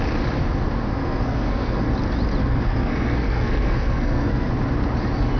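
Steady road rumble of a moving car heard from inside the cabin: tyre and wind noise with the engine running underneath.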